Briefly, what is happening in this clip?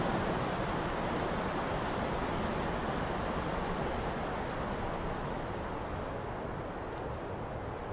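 Wind blowing as a steady rush.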